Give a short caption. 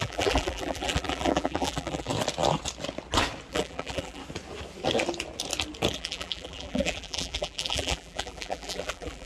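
Keyboard box and its packaging being handled and opened: intermittent rustling, crinkling and scraping.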